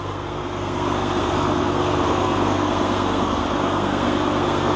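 Fishing boat's engine running steadily under way while towing a float, a deep drone with the rush of water from the wake over it; it grows a little louder about a second in and then holds steady.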